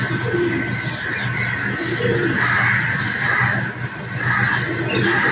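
Birds calling, a series of short calls over a steady low hum.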